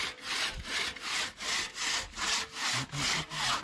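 A hand saw cutting through a wooden log in steady back-and-forth strokes, about three a second, cutting it into small pieces for firewood.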